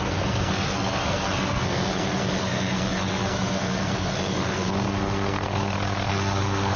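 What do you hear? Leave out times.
MD-520MG light helicopter running close by, the steady whine of its turbine engine and the noise of its rotor as it lifts off and flies overhead.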